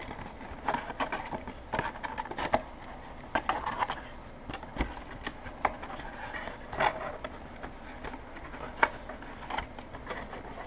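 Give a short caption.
Trading-card packs in their wrappers being taken out of a cardboard hobby box and stacked on a table.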